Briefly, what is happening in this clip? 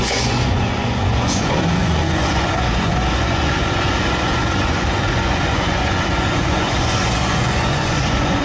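Pak-Mor side-loader garbage truck idling steadily, with several sharp clanks and short bursts of air hiss.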